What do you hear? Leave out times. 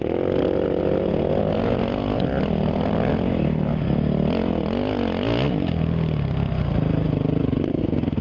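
Dirt bike engine running hard, its pitch rising and falling again and again with the throttle as it is ridden over rough dirt trail.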